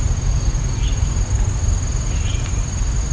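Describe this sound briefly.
Insects calling: a continuous high-pitched drone with a fainter chirp repeating at a regular pace beneath it, over a low rumble, with a few brief knocks scattered through.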